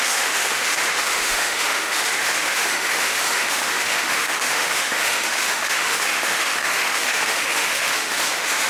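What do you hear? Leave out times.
Audience applauding steadily, a dense even clapping from a full hall.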